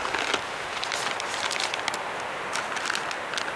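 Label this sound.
camera handling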